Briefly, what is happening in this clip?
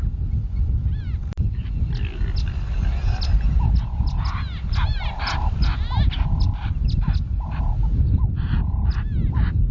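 A wild animal calling in long series of short, repeated pitched calls over a heavy low rumble.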